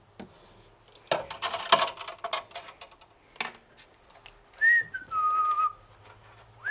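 Sharp clicks and rattles of wire leads and connectors being handled, then a person whistling a short phrase that drops from a higher note to a lower one. The whistling starts again near the end.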